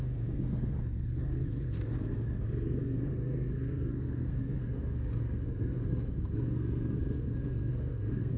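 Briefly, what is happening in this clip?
Yamaha Ténéré 700's parallel-twin engine running steadily through a Yoshimura RS-12 slip-on exhaust while riding, with the tyres clattering over loose gravel and rocks.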